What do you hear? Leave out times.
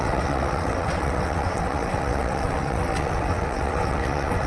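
Passenger train hauled by a CFR class 060-EA electric locomotive approaching in the distance, giving a steady low rumble and hiss.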